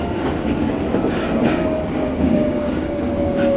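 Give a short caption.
Tokyo Metro 13000 series electric train heard from inside the car as it slows: the traction motor whine falls steadily in pitch over the rumble of the wheels, with a few clicks from rail joints.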